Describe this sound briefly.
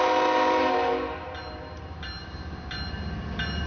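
A freight locomotive's multi-chime air horn sounding a series of blasts.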